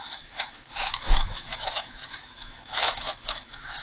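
Pencil scratching on paper in short, faint strokes as it traces around a curved paper piece, with a soft thump about a second in.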